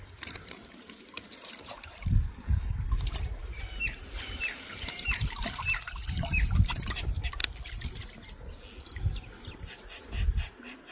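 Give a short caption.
Lake water trickling and splashing.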